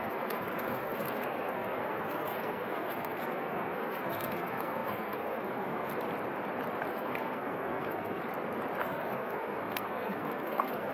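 Steady rush of flowing river water around a small boat, with a few faint small splashes or drips from kayak paddles.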